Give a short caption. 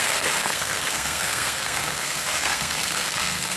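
Hot ghee, with mustard and cumin seeds in it, sizzling loudly as freshly washed, still-wet drumstick (moringa) leaves go into the pan.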